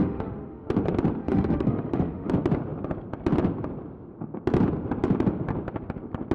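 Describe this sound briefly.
Japanese aerial firework shells bursting.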